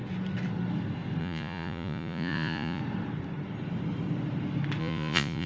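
A few sharp plastic clicks from a Targus USB numeric keypad being handled and a key pressed, the loudest about five and a half seconds in, over a steady low background rumble.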